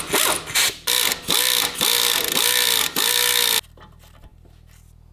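Power impact wrench run in a quick series of short trigger bursts on the brake and hub bolts. Its motor pitch dips and picks up again with each burst, and it stops suddenly about three and a half seconds in.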